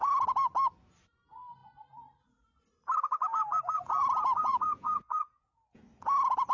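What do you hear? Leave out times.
Zebra dove (perkutut) singing.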